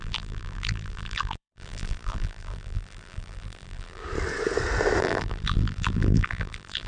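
Eating grilled snails: small clicks of shells and a picking stick, chewing, and about halfway through a louder sucking sound as the meat is drawn from a shell.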